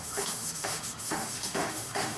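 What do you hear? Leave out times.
Hand sanding of a UD Nissan truck cab's sheet-metal door.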